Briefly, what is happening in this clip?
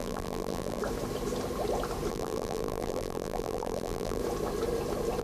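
Nutrient solution trickling and splashing through an NFT hydroponic system, a steady stream of small irregular drips over a constant low hum.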